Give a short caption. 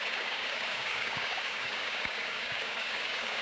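Small woodland brook pouring over a little rock cascade into a pool: a steady rush of water.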